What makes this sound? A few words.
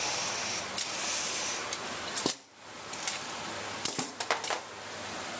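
chop saw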